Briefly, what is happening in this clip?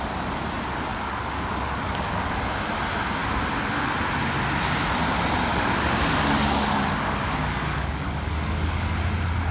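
New Flyer XN40 natural-gas transit bus pulling away and accelerating.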